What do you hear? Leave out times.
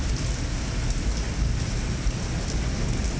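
Steady rain falling on wet tiled paving and a road, a constant hiss with a low rumble underneath.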